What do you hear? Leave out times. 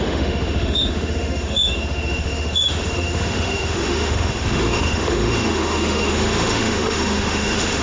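Motorcycle engine running at low revs under steady road rumble on a rough, broken road.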